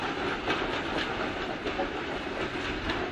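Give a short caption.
Loaded sugar-cane wagons of a steam-hauled train rolling past, their wheels running over the track.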